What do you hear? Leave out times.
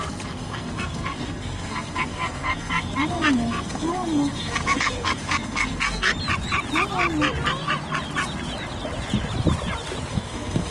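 Mallard ducklings peeping in quick runs of short, high pips.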